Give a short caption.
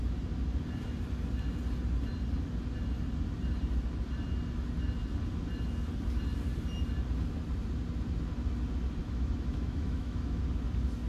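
Commuter train in motion, heard from on board: a steady low rumble of wheels on the track and running gear.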